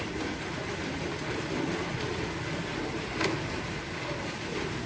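Steady low background rumble with two sharp clicks, one just after the start and one about three and a half seconds in.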